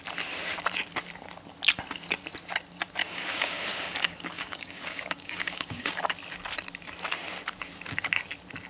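A mouthful of crispy breaded chicken burger being chewed, with small crackling crunches throughout and one sharper crunch about two seconds in.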